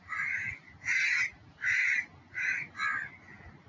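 A bird calling: five short calls in a row, about two-thirds of a second apart.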